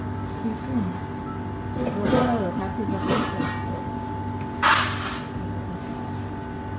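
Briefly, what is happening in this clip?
Indistinct voices talking behind a steady electrical hum.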